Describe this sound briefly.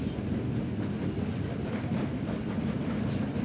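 Two narrow-gauge steam locomotives double-heading a short passenger train, running past with their carriages.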